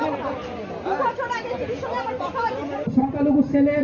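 Several people talking over one another, with one man's voice over a public-address system becoming clear near the end.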